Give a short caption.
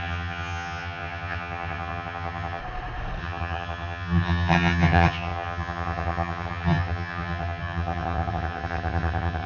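Killer whale (orca) calls recorded underwater.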